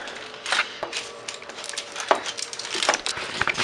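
Aluminium foil crinkling and rustling in short, irregular crackles as pizza dough is pressed out by hand on a foil-lined baking tray.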